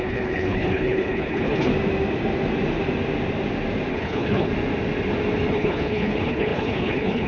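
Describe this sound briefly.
Kawasaki R142A subway car running through a tunnel, heard from inside the car: a steady rumble of wheels on rails with several whining tones that hold or shift slowly in pitch.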